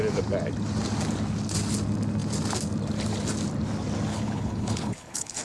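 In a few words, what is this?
footsteps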